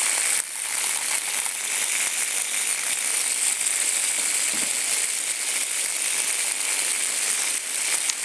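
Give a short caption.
Several Hexbug Bobble Bots, small vibration-motor toys, buzzing and rattling as they wobble across a hard floor: a dense, steady clatter of tiny ticks, with a few soft knocks now and then.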